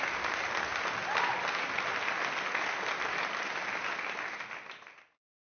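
Crowd applauding. The applause fades away about five seconds in and cuts to silence.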